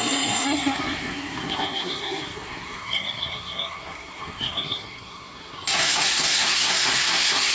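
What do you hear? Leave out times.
Double-deck electric suburban train pulling away, its motors whining high and the sound fading.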